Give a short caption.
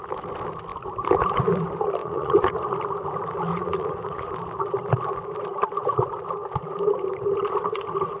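Muffled underwater sound picked up by a submerged camera: a steady hum with gurgling and scattered clicks heard through the water.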